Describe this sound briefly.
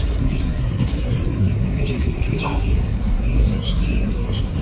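Songbirds chirping and calling throughout, with a rapid trill repeated a few times, over a steady low hum.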